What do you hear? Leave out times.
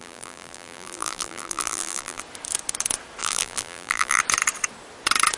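Small plastic spoon scraping and tapping against a plastic tray's compartments while stirring gummy mix: light, irregular scratching and clicking, with a few sharper taps.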